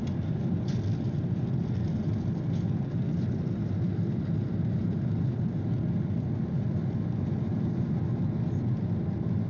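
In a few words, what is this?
airplane cabin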